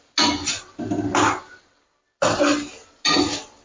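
A metal ladle scraping and stirring chicken and tomatoes around a stainless-steel karahi in four strokes, roughly one a second. This is the bhuna stage, frying down the tomato masala.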